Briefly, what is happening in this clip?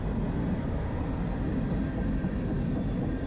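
Freight cars of a passing manifest train rolling by close at hand: a loud, steady rumble of steel wheels on the rails.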